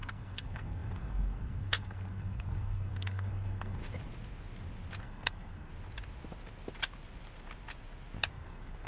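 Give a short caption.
Light metallic clicks and clinks of small steel engine parts and tools as hands work on an Isuzu 4BD2T diesel engine block.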